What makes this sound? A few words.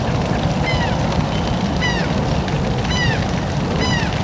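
animal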